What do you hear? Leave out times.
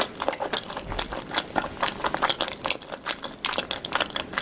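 Close-miked chewing of a mouthful of spicy-sauced pig's tail.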